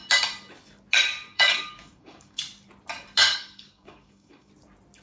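Metal spoon clinking and scraping against a ceramic plate as food is stirred and scooped, about six sharp ringing strikes in the first four seconds, then only faint small taps.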